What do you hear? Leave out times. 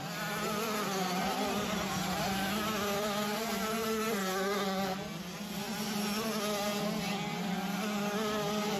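65cc two-stroke motocross bikes racing, their engines revving up and down as the riders work through the gears over the jumps and hills. The engine sounds from several bikes overlap. The sound drops away briefly a few times.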